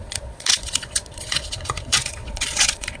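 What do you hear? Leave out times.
Phone display being pried off its metal midframe: a pry tool clicks and scrapes along the edge in many short ticks, with longer tearing scrapes as it separates.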